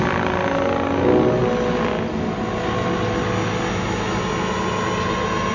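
Radio-controlled scale model helicopter in flight, its rotor and drive making a steady, even sound with a constant whine as it passes.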